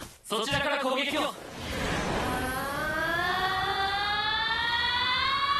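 Anime episode audio: a short line of Japanese dialogue, then a long, steady tone that rises slowly in pitch over several seconds.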